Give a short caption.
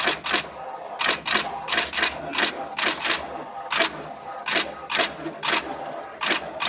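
Axial insertion machine's jumper wire station cutting, forming and inserting jumper wires into a circuit board.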